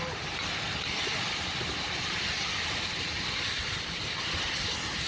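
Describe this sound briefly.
Food sizzling in a large aluminium pot while a metal spoon stirs it, with scrapes and clinks of the spoon against the pot.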